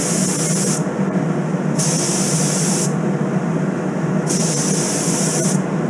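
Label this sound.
spray gun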